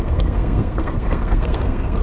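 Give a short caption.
Mountain bike ridden along a dirt forest trail: wind buffets the action camera's microphone over the tyre noise, with frequent clicks and knocks from the bike rattling over bumps.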